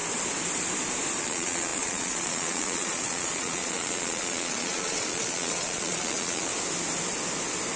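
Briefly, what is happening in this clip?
Waterfall rushing steadily.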